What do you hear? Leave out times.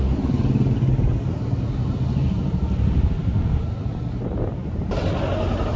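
Road traffic heard from a scooter riding in slow traffic behind a truck: engines running with a steady low rumble and road noise.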